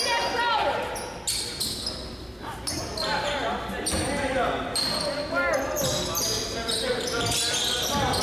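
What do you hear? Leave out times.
A basketball bouncing on a hardwood gym floor during play, with indistinct voices of players and spectators calling out, echoing in a large gym.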